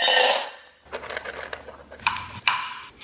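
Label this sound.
kitchen knife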